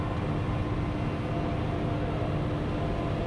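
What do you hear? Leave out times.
Steady drone of a large diesel engine running.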